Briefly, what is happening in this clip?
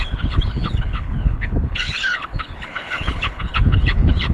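A flock of gulls and Canada geese calling over one another in many short, harsh honking squawks, over a steady low rumble.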